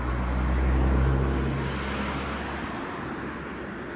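A passing vehicle's engine: a low, steady hum with a rushing noise over it. It swells to its loudest about a second in, then slowly fades.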